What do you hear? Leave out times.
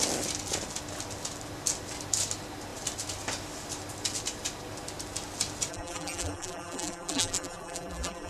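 Sticky sushi rice being pressed and spread by hand over a sheet of nori on a bamboo rolling mat.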